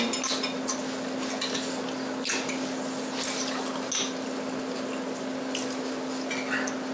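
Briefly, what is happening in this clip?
Metal forks and spoons clinking and scraping against ceramic plates and bowls as people eat, in scattered short clicks over a steady low hum.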